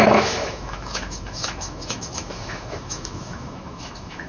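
Grooming scissors snipping the hair along the edge of a West Highland white terrier's ear, a scattering of light, sharp clicks. There is a short loud burst of noise right at the start.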